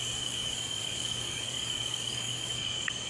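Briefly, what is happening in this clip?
Night-time insect chorus of crickets, a steady high-pitched trill that never pauses.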